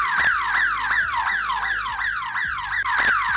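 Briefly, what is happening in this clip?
Loud horn siren of a long-range wireless panic alarm's receiver unit, set off by a panic button press.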